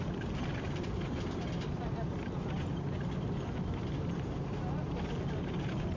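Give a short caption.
Interior sound of a LAZ-695N bus under way: the engine running with a steady low drone, over constant road and body noise.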